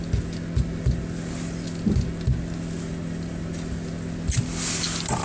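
Flower stems and leaves being handled while a stem is placed in an arrangement: a few soft clicks, then a brief rustle of leaves near the end.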